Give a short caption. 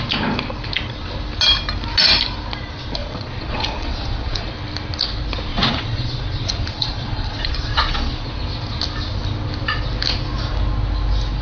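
A metal spoon clinking against a china bowl and plate while eating, in scattered sharp clicks.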